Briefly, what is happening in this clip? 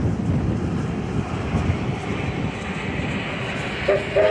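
Steam locomotive running past with a low rumble.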